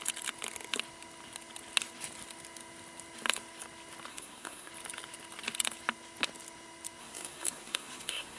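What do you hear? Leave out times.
Hands handling the Hantek 2D72 handheld oscilloscope's circuit boards and plastic case during reassembly: irregular small clicks, taps and scrapes of plastic and board parts being fitted together.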